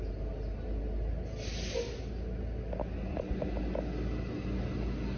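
City transit buses idling with a steady low rumble. About one and a half seconds in comes a short hiss of released air from a bus's air system, then a few light clicks.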